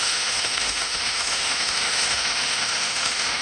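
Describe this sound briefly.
Ginger paste frying in hot mustard oil and ghee with whole spices in a kadai: a steady sizzle full of fine crackles, while a wooden spatula stirs it around the pan.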